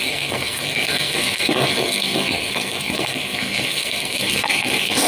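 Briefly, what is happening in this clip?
Red-chilli mackerel curry simmering in a steel pot.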